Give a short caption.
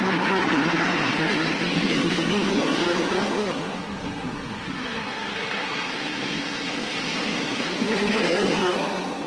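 Sea waves breaking and washing over a shingle beach.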